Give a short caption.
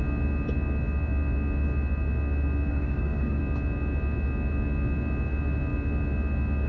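Steady cabin noise of an Airbus A320 climbing after takeoff, heard beside the wing.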